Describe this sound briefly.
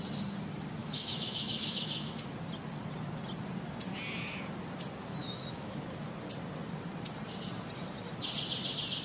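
Birdsong.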